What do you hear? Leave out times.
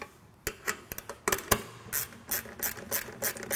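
A 10 mm ratcheting wrench clicking in quick, even runs as it tightens the bolts on a metal switch bracket. The clicks come in several separate runs, with pauses between them while the wrench is repositioned.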